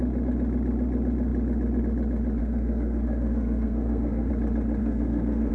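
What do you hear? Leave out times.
2020 Ford Mustang GT's 5.0-litre V8 idling steadily after a cold start, heard through a straight-piped MBRP cat-back exhaust.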